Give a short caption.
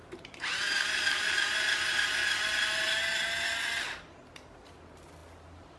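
Small cordless electric screwdriver backing out Phillips screws from a fan's plastic motor housing.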